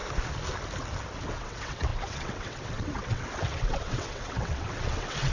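Fast, choppy creek water rushing and splashing against a kayak's plastic bow, with wind rumbling on the microphone.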